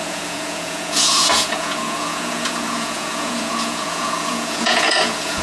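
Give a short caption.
Hobby servo motors of a homemade four-servo robot arm buzzing in many short bursts as its joints move, over a steady electrical hum.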